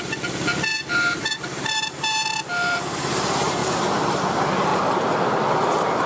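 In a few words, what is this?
miniature train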